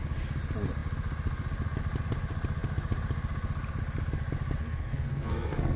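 Trials motorcycle engine idling steadily close by, with an even, regular beat.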